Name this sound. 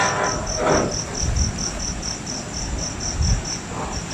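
cricket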